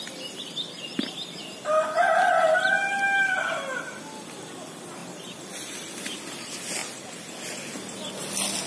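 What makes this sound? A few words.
rooster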